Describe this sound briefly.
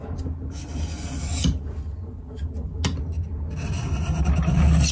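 Steel chisel being rubbed back and forth on a 1000-grit Faithful diamond sharpening stone to hone its edge: a rasping scrape in repeated strokes, with a few sharp clicks of the chisel against the plate.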